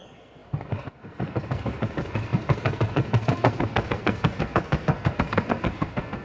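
Horse's hooves striking a wooden sounding board in the fast, even rhythm of the trocha gait, beginning with a knock about half a second in and going on as a rapid run of several hoofbeats a second.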